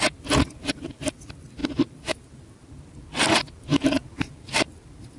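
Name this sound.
Lego bricks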